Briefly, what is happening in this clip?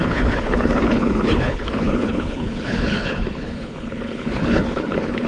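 Mountain bike riding down a rough trail: a steady rush of wind on the microphone and tyre noise.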